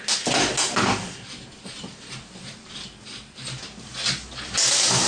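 Clatter of 3D-printed plastic robot-leg parts being handled as the leg is pulled off the body. A few sharp knocks about half a second to half a second in, faint ticks, then a louder scraping rustle near the end.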